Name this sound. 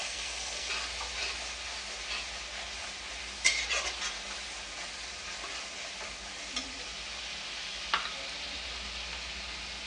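frying food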